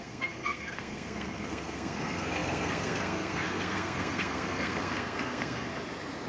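Miniature railway locomotive's diesel engine running as it passes close by at low speed, growing louder towards the middle, with a few wheel clicks over the rail joints. A brief high-pitched tone sounds near the end.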